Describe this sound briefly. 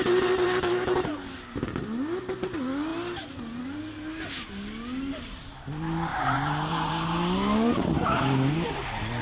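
BMW E46 drift car's engine revving hard up and down through a drift, with tyres squealing and skidding.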